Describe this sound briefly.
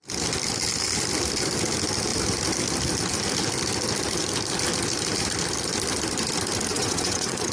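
Several clockwork wind-up chick toys hopping across a wooden table: a continuous, rapid clicking rattle of their spring-driven mechanisms and plastic feet.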